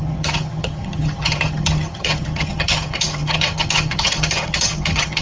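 Irregular light metal clicks and taps from handling a square-taper crank arm just pulled off with a crank puller, over a faint steady low hum.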